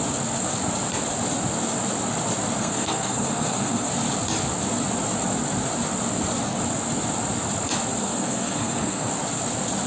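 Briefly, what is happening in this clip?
Knitting needles clicking lightly as stitches are purled.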